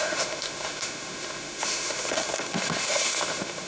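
Handling noise in a quiet room: a few faint knocks and sharp clicks, bunched together about two and a half to three seconds in, as the camera and the book are moved against each other.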